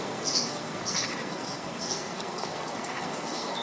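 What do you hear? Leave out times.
A small bird calling in several quick runs of short, high, evenly spaced notes. Behind it is a steady hiss of rain that swells and fades a few times.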